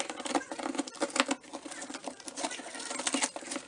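Drywall being cut by hand with a blade, a quick irregular series of rasping, scraping strokes as the ragged kick hole is squared off.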